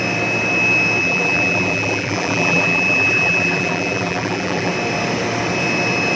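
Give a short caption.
Blown-film extrusion line running.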